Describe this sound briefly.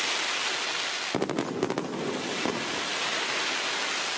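Celtic Fireworks Champagne Fizz fan cake firing.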